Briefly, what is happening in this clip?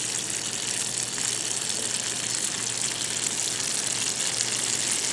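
Red candy-apple syrup boiling hard in a steel saucepan.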